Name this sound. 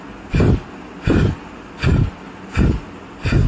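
breathing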